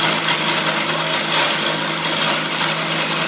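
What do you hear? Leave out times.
Electric mixer grinder running with whole spices in its small steel jar: a loud, steady motor whine.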